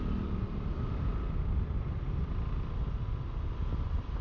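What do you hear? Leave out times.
Motorcycle riding through city traffic: a steady engine and road rumble.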